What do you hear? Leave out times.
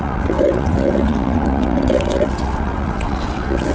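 Steady low rumble of distant road traffic.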